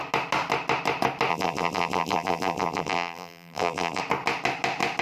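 Chef's knife rapidly chopping garlic on a plastic cutting board: sharp, even knocks about seven a second. They stop for about half a second a little past three seconds in, then start again at the same pace.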